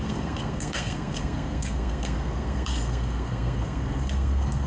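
Metal fork and spoon clicking and scraping against a ceramic plate while eating, about seven light clicks spread out, the loudest about a second in.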